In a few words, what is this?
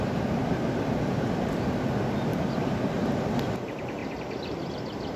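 river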